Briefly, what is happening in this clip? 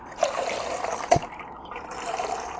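Water being poured in repeated spurts into a cook pot, filling it, with sharp clicks and knocks from handling the pot and container.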